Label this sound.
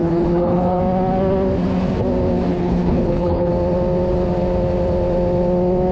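motorcycle engine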